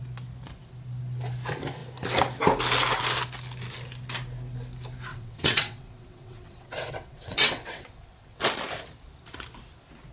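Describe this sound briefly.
Package-opening handling noises: scissors cutting through packing tape on a cardboard box.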